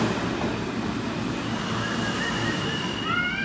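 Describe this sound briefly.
R160A subway train pulling into an underground station: a steady rumble of wheels on rail, with high squeals on and off.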